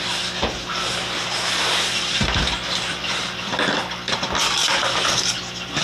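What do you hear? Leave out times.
A cardboard box being handled and tipped about.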